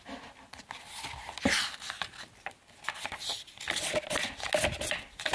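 Paper book pages rustling and slapping as a page is flipped quickly back and forth, with a run of sharp paper snaps that grows faster and louder in the second half.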